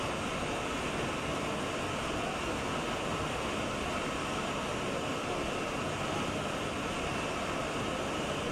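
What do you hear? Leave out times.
Citizen Cincom M32-VIII LFV sliding-head CNC lathe running while it turns a brass part: a steady mechanical whirr with a faint high whine.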